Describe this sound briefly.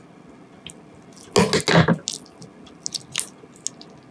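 Kitchen shears and hands working raw chicken legs on a wooden cutting board: scattered short snips, knocks and wet handling sounds.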